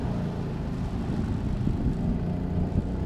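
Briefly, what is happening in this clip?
Eska 15-horsepower outboard motor running unevenly, its speed rising and falling.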